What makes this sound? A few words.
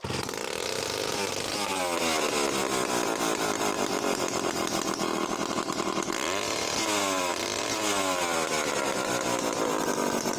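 chainsaw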